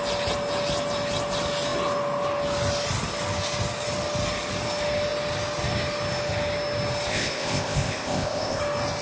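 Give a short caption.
Kärcher carpet-cleaning vacuum motor running steadily, with a whine that drops out and comes back several times.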